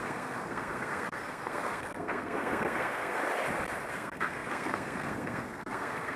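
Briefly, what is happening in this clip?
Skis scraping and hissing over chunked-up snow on a downhill run.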